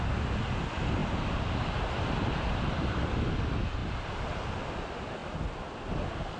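Wind buffeting the microphone with a low, uneven rumble over the steady wash of small waves breaking on a sandy beach. The wind eases a little about halfway through.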